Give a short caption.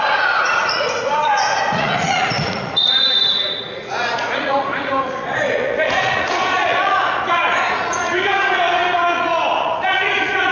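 Youth basketball game in a gym: a basketball bouncing on the hardwood floor under a continuous mix of spectators' and players' voices, echoing in the large hall.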